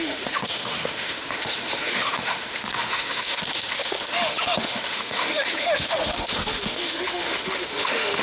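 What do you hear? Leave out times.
A basketball being dribbled and bounced on an outdoor court, with repeated sharp bounces mixed with the scuff and slap of sneakers as players run. Players' voices call out indistinctly throughout.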